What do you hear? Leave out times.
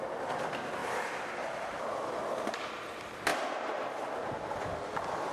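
Skateboard wheels rolling on a hard tiled floor, broken by about a dozen sharp cracks of the board popping and slapping down.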